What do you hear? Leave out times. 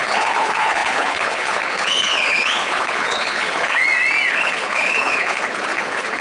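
Audience applause, dense clapping throughout.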